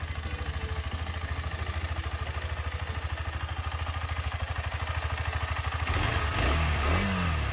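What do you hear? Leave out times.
KTM 250 Adventure's 249 cc single-cylinder DOHC engine idling steadily.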